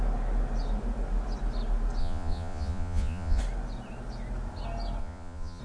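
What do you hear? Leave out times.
Small birds chirping in quick, repeated short calls over a low steady rumble.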